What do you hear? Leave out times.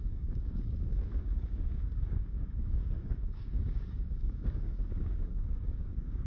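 Wind buffeting the microphone of an action camera on a moving snowboarder, a heavy, steady low rumble, with the snowboard's base hissing over the snow underneath.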